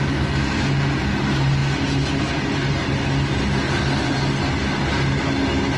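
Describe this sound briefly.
Stone-loaded freight train of BOBYN hopper wagons rolling past close by: a steady rumble of steel wheels on rail.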